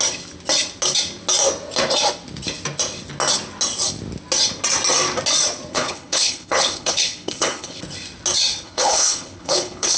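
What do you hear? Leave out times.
Metal spatula stirring and scraping coriander, cumin and white sesame seeds as they roast in a steel kadai.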